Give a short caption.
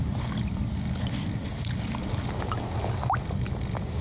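Shallow stream water trickling steadily while a hand sloshes and splashes among the submerged rocks, with many small splashes and drips.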